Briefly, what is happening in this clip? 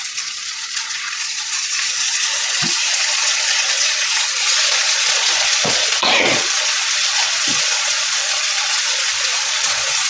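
Bean sprouts, greens and tofu sizzling in oil in a nonstick wok as they are stir-fried with a silicone spatula: a steady hiss broken by scattered soft knocks and scrapes.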